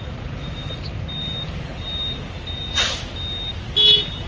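Traffic in a jam: a steady low engine rumble with a high beep repeating about every two-thirds of a second, like a reversing alarm. There is a short hiss about three seconds in, and a short horn honk, the loudest sound, near the end.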